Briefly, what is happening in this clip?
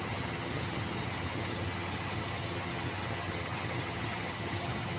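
John Deere 4520 tractor's six-cylinder diesel engine running steadily under load, a deep even drone, while it pulls a manure spreader whose beaters are throwing manure.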